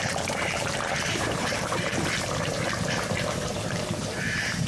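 Chitol fish curry bubbling in a pot after water has been added, with an animal giving several short calls over it.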